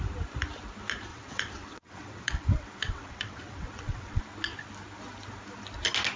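A knife sawing through a baked pizza roll on a plate: scattered light clicks and ticks from the blade and the crust, with soft handling thumps between them. Near the end there is a louder cluster of clicks, followed by a thump.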